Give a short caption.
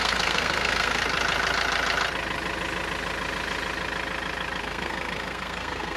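Iveco motorhome's diesel engine just started and idling.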